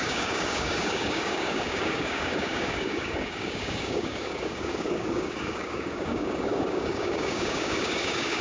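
Ocean surf breaking and washing ashore, a steady rushing noise with a low rumble of wind on the microphone, swelling slightly near the end.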